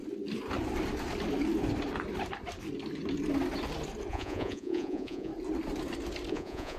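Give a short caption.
A flock of domestic pigeons cooing together in their loft: continuous, overlapping low coos from many birds at once.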